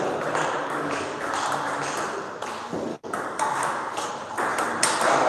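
Table tennis serve and rally: the ball clicks sharply off the rackets and bounces on the table in a series of quick hits. The sound cuts out briefly a little past halfway.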